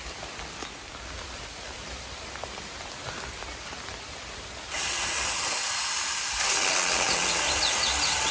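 Rain falling on leaves and foliage: a soft steady patter at first, turning suddenly into a louder, brighter hiss of rain about four and a half seconds in.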